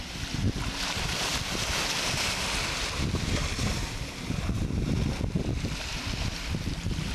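Wind buffeting the microphone in gusts, over the hiss of small waves breaking and washing up a sandy shore.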